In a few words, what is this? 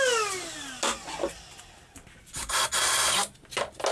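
table saw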